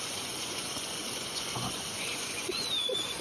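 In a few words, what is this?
frying pan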